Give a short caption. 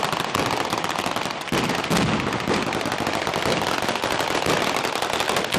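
A ground-laid firework batteria: a chain of firecrackers and spark fountains firing along the street, giving a loud, dense, rapid-fire crackling and banging.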